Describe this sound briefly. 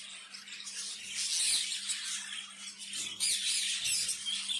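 A cage of Gouldian finches, common and lutino, chirping and chattering without a break. Many short calls from several birds overlap in a dense, high-pitched chorus.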